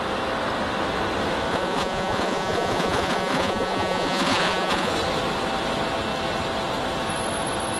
Chatelaine over the bridge, Chemin des Sports, Genève, Suisse - Train in Châtelaine
I am in the middle of the bridge. a train passes under my feet. I hear the construction workers. It is near noon and cars are driving across the bridge.
Rec with Zoom H2n an rework.
12 January 2021, ~12:00